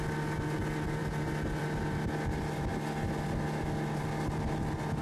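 A motorboat's engine running steadily under way, with wind buffeting the microphone.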